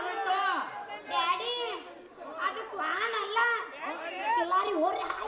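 Speech only: actors' spoken stage dialogue through microphones.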